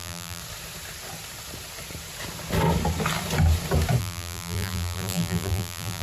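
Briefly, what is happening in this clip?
Vinegar and baking-soda solution fizzing in a plastic humidifier tank with a faint steady hiss.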